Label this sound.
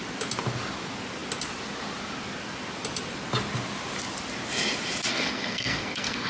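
computer mouse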